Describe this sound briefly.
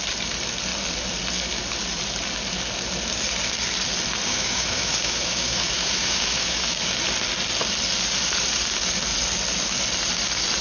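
Pork belly sizzling steadily on a charcoal-heated grill plate as its fat renders, with a few faint clicks.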